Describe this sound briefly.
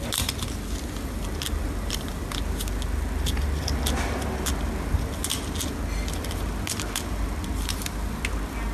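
Irregular small plastic clicks and taps as tiny wheels are pushed and fitted onto a miniature plastic toy shopping cart.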